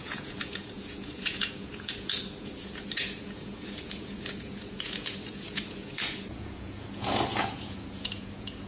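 Scattered small clicks and taps of a keypad phone's plastic frame, circuit board and steel tweezers being handled as the phone is put back together, the loudest click about five and a half seconds in.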